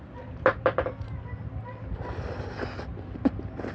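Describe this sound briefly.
A person eating pancit canton noodles with a fork.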